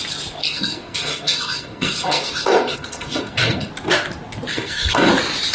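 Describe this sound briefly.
Irregular knocks and clattering.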